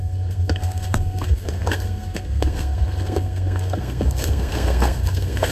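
Banana leaves and dry leaf litter rustling and crackling as they are gathered and lifted by hand, with scattered snaps; one sharp crack about a second in is the loudest. A steady low rumble runs underneath.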